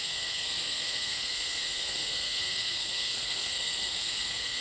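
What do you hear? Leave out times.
A steady, unbroken chorus of cicadas: a high-pitched, even buzzing drone.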